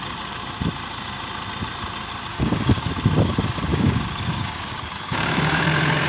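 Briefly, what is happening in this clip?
Ford 7740 tractor's diesel engine running under load as it pulls a three-disc plough through hard, dry soil, its pitch rising and falling a little.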